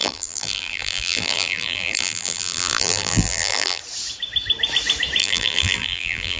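A small bird trilling in the second half, a quick run of short, evenly spaced high notes, over faint outdoor background. Two sharp clicks about two and three seconds in.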